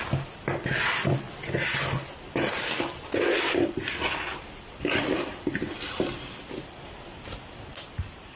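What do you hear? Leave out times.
Risen, sticky no-knead bread dough being scraped out of a plastic bowl by hand onto a floured countertop: soft, irregular scraping and swishing.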